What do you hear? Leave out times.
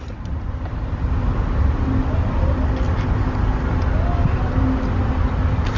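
Steady low rumble of a car.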